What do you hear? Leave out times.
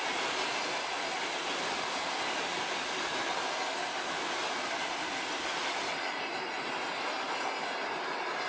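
Passenger train passing close by behind an electric locomotive.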